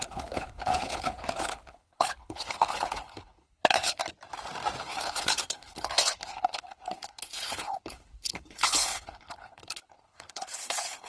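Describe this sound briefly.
Metal dishes washed by hand in a pot of soapy water: repeated bursts of sloshing and scrubbing, with sharp clinks of metal bowls and pans against each other.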